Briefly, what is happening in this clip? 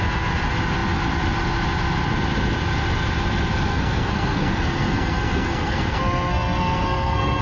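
Tuned two-stroke moped engine with a Polini cylinder kit and BOOST cylinder head, running flat out at a steady high-revving note.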